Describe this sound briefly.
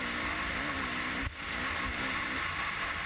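Off-road motorcycle engine running hard across sand, its note rising and falling with the throttle, with heavy wind and riding noise over the camera and a few brief drops in level.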